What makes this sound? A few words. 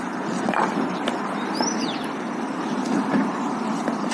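wooden bat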